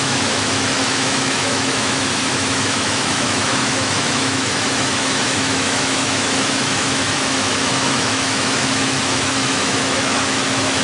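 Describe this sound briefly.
Heller four-roll CNC plate rolling machine running while it bends a steel plate: a steady hum over an even hiss, unchanging throughout.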